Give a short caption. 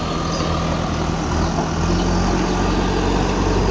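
A large diesel engine runs steadily under load, its pitch rising and falling a little.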